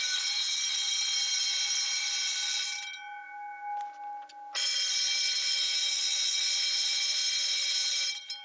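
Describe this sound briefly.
Wheelock electric fire alarm bells ringing loudly in two bursts.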